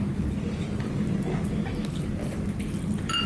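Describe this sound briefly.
Eating by hand: scattered small wet clicks and smacks from fingers working rice and curry on ceramic plates and from chewing, over a steady low hum.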